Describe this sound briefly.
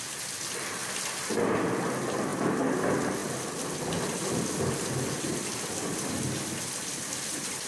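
Rain falling steadily through a thunderstorm.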